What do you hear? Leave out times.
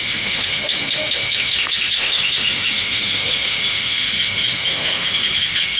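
Night chorus of insects and frogs calling from the rice paddy.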